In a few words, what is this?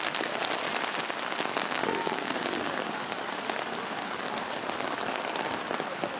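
rain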